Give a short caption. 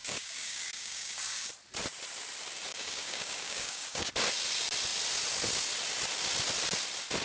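Fiber laser cutting machine cutting copper sheet.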